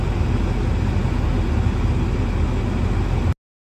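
Steady low rumble inside the cabin of a 2004 Honda Accord EX standing still with its engine running. It cuts off abruptly about three and a half seconds in.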